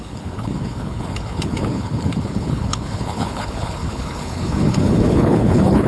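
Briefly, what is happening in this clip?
Wind buffeting the microphone of a bicycle's handlebar-mounted camera, mixed with road rumble from the ride.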